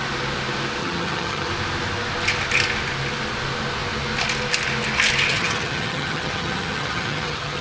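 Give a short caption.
Steady ventilation-fan hum.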